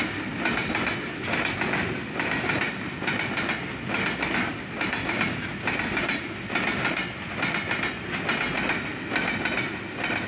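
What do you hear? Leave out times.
Goods train of container flat wagons rolling past at close range: steady wheel-on-rail noise with a regular clickety-clack as the wheels cross the rail joints.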